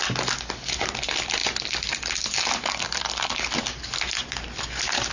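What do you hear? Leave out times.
Foil wrapper of a Pokémon trading card booster pack crinkling and crackling as it is handled and torn open along its seam, in a dense run of irregular crackles.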